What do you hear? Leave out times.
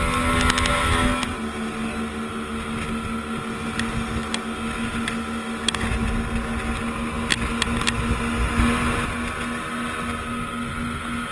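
A rigid inflatable boat's 90 hp outboard motor running under way, a steady drone.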